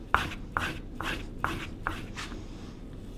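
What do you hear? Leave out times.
Steel plane iron being rubbed back and forth on a sharpening plate, a metal-on-abrasive rasp.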